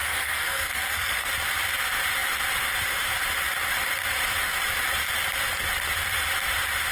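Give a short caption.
Steady rush of wind buffeting the camera microphone and skis hissing over snow during a straight, no-turn tuck down a ski run.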